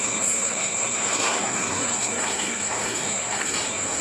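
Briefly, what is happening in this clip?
Night insects trilling.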